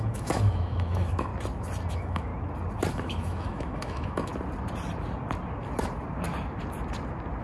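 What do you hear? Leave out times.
Tennis balls struck by rackets in a singles rally.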